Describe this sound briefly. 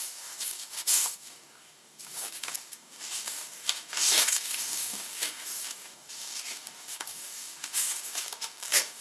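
Paper pages and tucked cards of a handmade journal being turned and handled.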